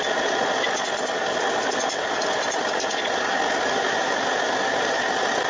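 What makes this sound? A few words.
forge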